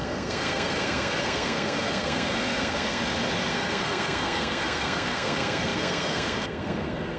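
Steady rushing hiss of air. It gets louder and brighter about half a second in and drops back shortly before the end.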